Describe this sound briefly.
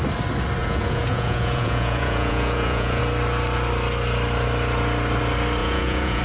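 A sailboat's motor running steadily under way.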